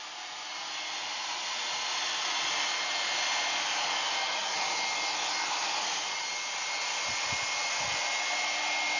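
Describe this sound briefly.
Handheld hair dryer blowing steadily at close range, with a thin steady whine over the rush of air.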